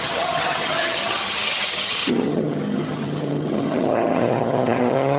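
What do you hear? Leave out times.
Street traffic noise, a steady rushing hiss with passing cars.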